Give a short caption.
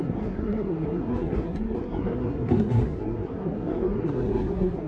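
Steady tyre and road noise inside the cabin of a Tesla electric car driving slowly on residential streets, with no engine sound.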